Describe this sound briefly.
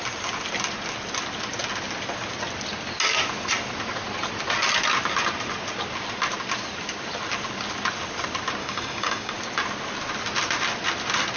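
Deer close by, feeding and stepping: faint scattered clicks and crunches.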